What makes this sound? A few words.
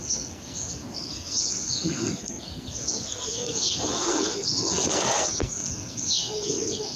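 birds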